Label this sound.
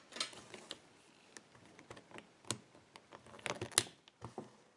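lock clip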